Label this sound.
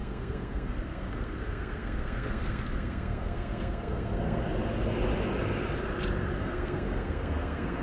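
road traffic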